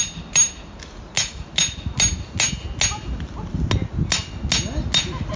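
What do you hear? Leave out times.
Metal rod of a portable camp grill stand being driven into the ground, struck repeatedly on its top with the back of a hatchet.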